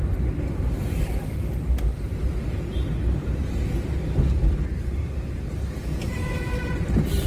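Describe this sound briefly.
Steady low rumble of a Nissan March (Micra) on the move: its engine and tyre noise, with the sounds of passing road traffic.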